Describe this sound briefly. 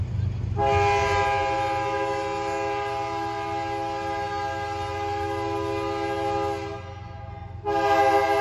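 Diesel freight locomotive's air horn blowing four loud blasts, the third shorter than the others, in the pattern of a grade-crossing warning.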